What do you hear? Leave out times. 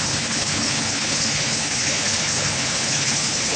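Stir-fry in a steel wok: greens sizzling and steaming in hot oil over a gas wok burner running at high flame, a steady hiss with a low hum beneath. A metal ladle scrapes and knocks against the wok now and then.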